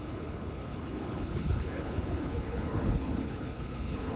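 Airbus A220-100's Pratt & Whitney geared turbofan engines at takeoff-climb power as the jet climbs away overhead: a steady low rumble with irregular surges and a faint steady whine on top.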